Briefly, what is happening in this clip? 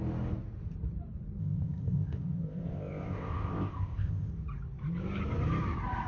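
Dodge muscle car driven hard from inside the cabin, the engine revving up and down as it accelerates and slides.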